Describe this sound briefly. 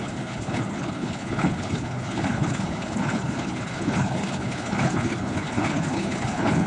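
International small square baler working in straw behind a John Deere 6125R tractor: the tractor's engine runs steadily under the repeated knocking of the baler's plunger compressing straw into bales.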